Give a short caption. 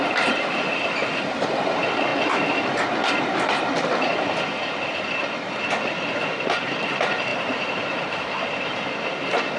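Railway coach wheels running over the track, heard from the leading coach of a propelled train, with irregular sharp clicks over the rail joints. A thin high squeal from the wheels keeps coming and going.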